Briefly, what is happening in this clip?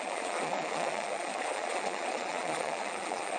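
Shallow rocky stream flowing over stones and small rapids: a steady, even rush of water with no pauses.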